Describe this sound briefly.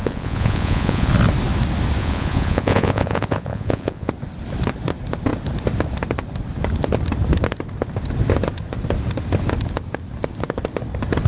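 Fireworks display: a dense, continuous string of pops and cracks from many small shells bursting, over a steady low rumble.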